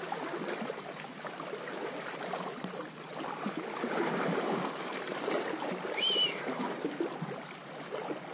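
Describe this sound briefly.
Sea water washing and trickling among shoreline rocks, swelling and easing in level.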